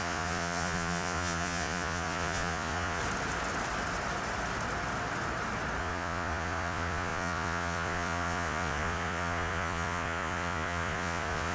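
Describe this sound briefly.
Tunnel car wash running: spinning cloth brushes slapping over a foam-covered pickup truck amid spraying water and wash machinery, a steady loud noise with a faint constant hum.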